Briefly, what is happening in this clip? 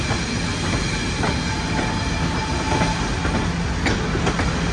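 Passenger coaches and a caboose rolling past on jointed track: wheels rumbling and clicking over the rail joints.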